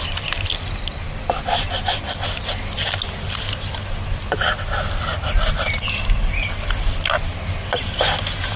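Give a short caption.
Knife slicing raw beef heart on a wooden cutting board: scattered scrapes and taps of the blade against the board.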